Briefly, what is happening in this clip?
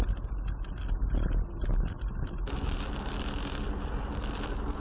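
Road and engine noise inside a moving car, recorded by a dash cam.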